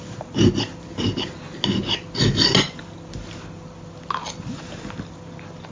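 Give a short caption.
A person eating pancakes with a knife and fork: quiet chewing, with scattered sharp clicks of metal cutlery against a ceramic plate.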